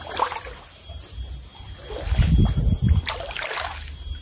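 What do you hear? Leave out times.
River water sloshing and splashing around people's legs as they wade slowly through waist-deep water.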